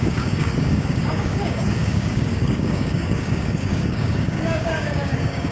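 Steady rushing, rumbling air noise, as airflow buffets the microphone held close to a running split-type air conditioner indoor unit.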